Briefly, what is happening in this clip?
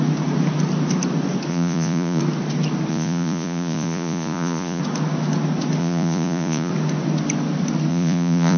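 A steady low motor hum with a few faint, scattered ticks.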